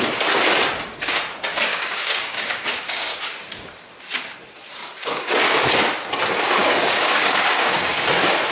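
Crumpled brown packing paper rustling and crackling as it is pulled out of a long cardboard box, with cardboard flaps scraping. The rustling comes in patches at first and turns steadier and louder about five and a half seconds in.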